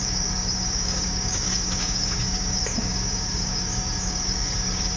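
Steady, high-pitched insect trilling, with a low steady hum underneath and a faint tap about three seconds in.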